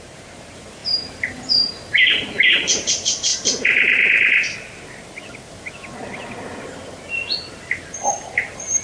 Soundscapes > Nature
Nightingale Luscinia luscinia
Nightingale, Vorsø, Horsens Fjord, Denmark. 2006. Recorder: Marantz PMD 671; Microphone: Sennheiser MKE 44P
birdsong, field-recording, nature